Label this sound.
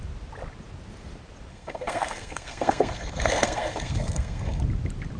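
fish splashing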